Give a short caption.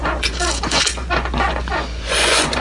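Close-up chewing of juicy pickle slices.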